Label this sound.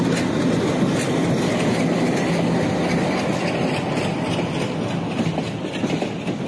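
diesel locomotive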